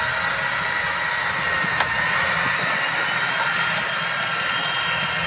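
Case Optum 270 tractor's six-cylinder diesel running steadily under load, pulling a three-axle Schuitemaker Robusta slurry tanker and injector, with a steady high whine over the engine. There is a single sharp click about one and a half seconds in.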